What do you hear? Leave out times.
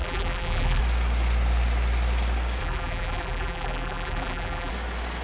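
Old electric fan running, a steady low hum under an even rush of air.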